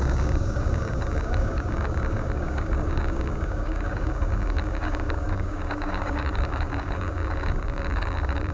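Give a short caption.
Steady low rumble of wind on the microphone and rolling vibration from a camera riding along pavement, with a faint steady whine.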